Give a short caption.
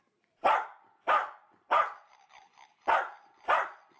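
A small terrier barking.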